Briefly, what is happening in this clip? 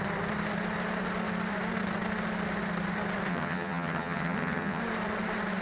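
Motors and propellers of a small camera drone, heard from on board.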